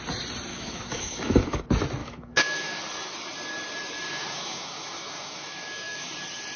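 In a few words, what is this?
vacuum cleaner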